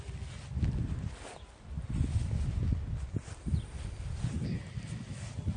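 Footsteps through long grass with wind buffeting the microphone: an uneven low rumble with soft thuds.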